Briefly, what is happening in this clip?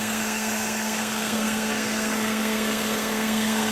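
Countertop blender running steadily, blending a thick mixture.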